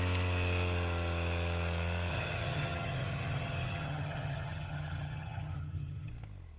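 BMW R1200 GS adventure motorcycle's boxer-twin engine held at high revs with its rear wheel spinning in deep sand, the bike stuck and being pushed. About five and a half seconds in, the revs fall away and the engine note drops out.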